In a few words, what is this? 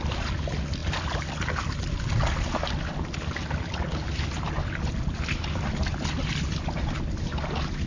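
wind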